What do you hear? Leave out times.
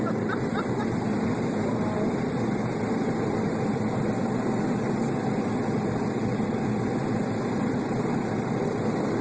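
Steady drone of a tour helicopter heard from inside the cabin.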